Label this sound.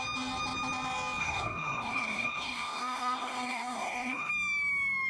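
fire truck siren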